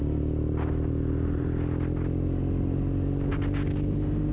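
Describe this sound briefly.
BMW R nine T's boxer twin running through an Akrapovic full exhaust while cruising. The engine pitch slowly climbs and drops back several times.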